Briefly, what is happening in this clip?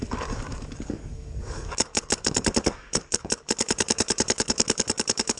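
Paintball marker firing rapid, evenly spaced shots at close range.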